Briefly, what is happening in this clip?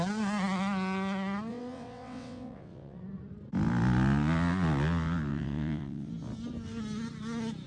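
Dirt bike engines revving hard as motocross riders ride past, the pitch climbing and dropping over and over with throttle and gear changes. Several loud passes, with brief lulls between them.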